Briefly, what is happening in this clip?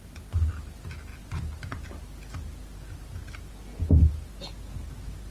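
Light clicks and taps of plastic electrical parts being handled: an overload relay and its pilot lamps picked up and moved about while wiring.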